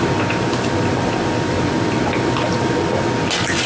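A person eating barbecue ribs: faint mouth and eating clicks, then a quick run of sharper smacking clicks about three and a half seconds in.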